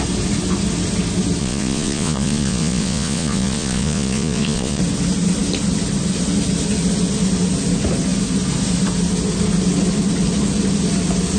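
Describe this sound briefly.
Steady low hum of commercial kitchen equipment, with a few light clicks and knocks from buns and squeeze bottles being handled.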